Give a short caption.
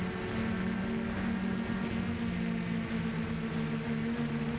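DJI Flamewheel 450 quadcopter's electric motors and propellers buzzing in flight, picked up by the camera mounted on the craft, the pitch wavering as the throttle shifts.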